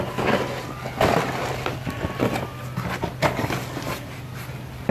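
Unboxing handling: a plastic-wrapped flexible metal shower hose and a cardboard box being moved about, giving faint rustles and scattered light clicks, with one louder knock near the end.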